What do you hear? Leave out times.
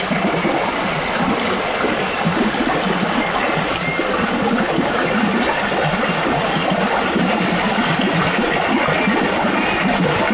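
Small shallow stream babbling over stones.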